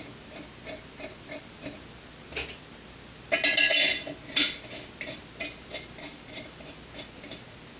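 Steel head bolts being handled and threaded by hand into a small engine's cylinder head: a brief flurry of sharp metallic clinks about halfway through, over a faint steady ticking of about three ticks a second.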